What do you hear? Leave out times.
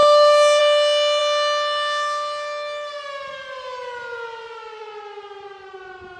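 Rotating electromechanical outdoor warning siren sounding a steady tone that swells and fades as the horn turns.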